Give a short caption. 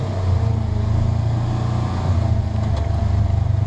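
Polaris RZR 900 side-by-side's twin-cylinder engine running continuously as it drives a dirt trail, its revs rising and falling, heard from inside the cab.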